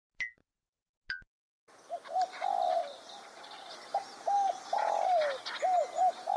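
Pigeons cooing in a run of short coos over a steady background hiss, after two short clicks. Near the end a brief burst of noise sets in.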